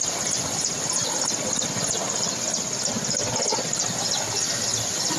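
Large transport helicopter descending low to land: a steady, high-pitched turbine whine over the rush and fast chop of the main rotor.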